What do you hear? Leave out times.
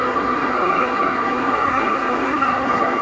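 Clinks of a metal tube being set and tightened in a lathe's three-jaw chuck.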